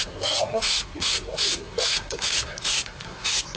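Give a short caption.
Aerosol can of Plasti Dip spraying onto an alloy wheel.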